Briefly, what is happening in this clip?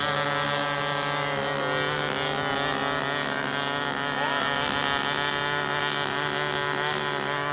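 Small two-stroke control-line model airplane engines running at a high, steady pitch that wavers as the planes circle.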